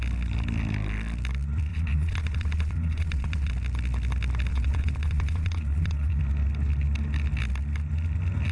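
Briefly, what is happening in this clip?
Polaris snowmobile engine running under way at steady speed.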